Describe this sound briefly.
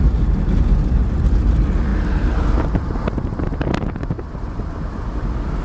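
Car driving along a highway, heard from inside the cabin: a steady low rumble of engine and road noise.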